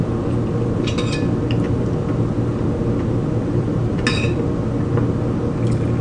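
A metal spoon clinking and scraping against a ceramic plate while rice is scooped: a few light clicks, the sharpest about halfway through, over a steady low hum.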